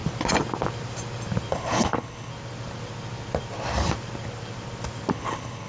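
Kitchen knife knocking and scraping on a thin plastic cutting sheet while carrot sticks are gathered and cut, a few irregular knocks with the sharpest a little under two seconds in and a short scrape later on.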